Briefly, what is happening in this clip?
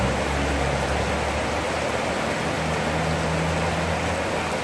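Steady rain falling, with rainwater running over muddy ground.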